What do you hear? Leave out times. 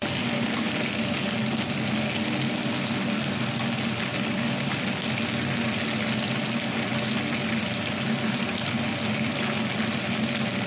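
Chicken in coconut-milk sauce boiling in a frying pan: a steady bubbling hiss.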